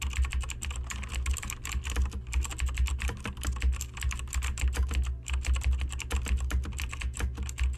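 Rapid, irregular clicking like typing on a computer keyboard, several clicks a second over a low hum, stopping abruptly just after the end.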